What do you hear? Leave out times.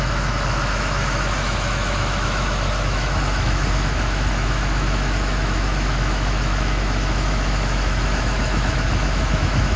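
Cummins ISB straight-six diesel of an International 4300 dump truck idling steadily.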